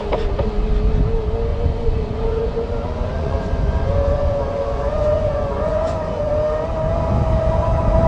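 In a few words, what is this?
Segway motor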